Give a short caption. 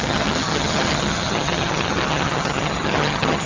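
Steady rush of wind over the onboard camera's microphone on a twin-motor electric RC plane in flight, mixed with the buzz of its motors and propellers.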